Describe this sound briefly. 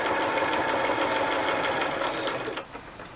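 Sewing machine running a straight stitch steadily, stitching through paper.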